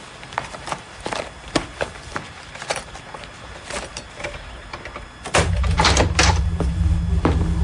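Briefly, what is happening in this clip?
Scattered clicks and light knocks of a house door's key, lock and knob being worked as the door is opened.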